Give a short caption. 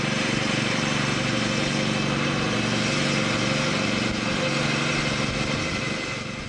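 Small engine of a Barber beach-cleaning machine running steadily under a broad mechanical clatter as it works across the sand.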